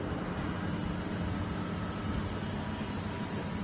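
Steady factory-hall machinery hum: a low drone with an even rushing noise over it, unchanging throughout.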